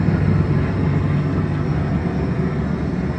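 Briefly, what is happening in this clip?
A 20 kW off-grid generator system running steadily with a low hum while charging its battery bank at a little over 14 volts.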